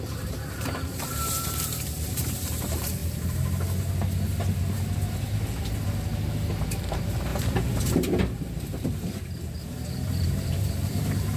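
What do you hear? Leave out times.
Ambulance engine running at low speed, heard from inside the cab, with knocks and rattles from the body as it creeps along a rough dirt track.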